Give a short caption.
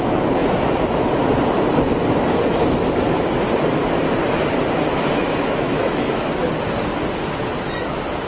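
Moving New York City subway car heard from inside the car: a loud, steady running noise of the train on its rails.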